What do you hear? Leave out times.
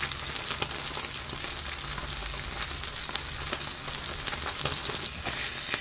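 Whole flounder frying in grapeseed oil in a nonstick pan.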